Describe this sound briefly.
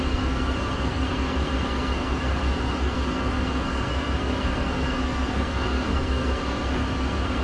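Steady cabin hum of a stopped Jaguar electric car: a low rumble and an even hiss with a few faint steady tones, unchanging throughout.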